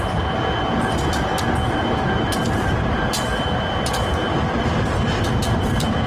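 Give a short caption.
Cars of a long Union Pacific intermodal freight train rolling slowly past: a steady rumble with frequent sharp clicks and a thin, steady high whine.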